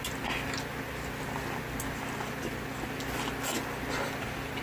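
Eating sounds of corn on the cob being bitten and chewed: a few short clicks and crunches, a sharp one about half a second in and a louder one just before the four-second mark, over a steady low hum.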